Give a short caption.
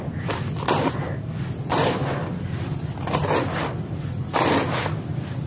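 Dry black crushed-concrete grit scooped by hand and poured back into a bucket.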